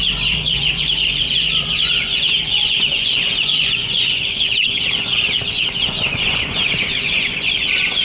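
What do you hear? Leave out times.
A large flock of five-day-old broiler chicks peeping non-stop, a dense chorus of overlapping high peeps over a faint low steady hum.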